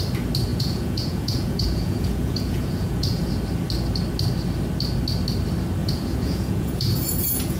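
Pen tip tapping and sliding on an interactive whiteboard as a phrase is handwritten: a run of faint short ticks, two or three a second, with a brief louder rustle near the end.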